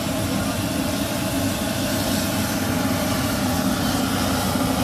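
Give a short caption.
Steady roar of a gas burner firing under a large karahi of hot oil, with jalebi batter sizzling as it fries.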